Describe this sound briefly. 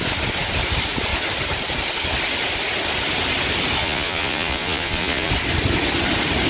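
Heavy rain pouring down in a summer thunderstorm, a steady dense hiss, with an uneven, gusty low rumble of wind underneath.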